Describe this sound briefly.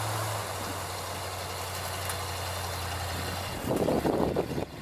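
A 1985 Chevrolet C10 pickup's carbureted 305 V8 running as the truck pulls away through about five inches of snow.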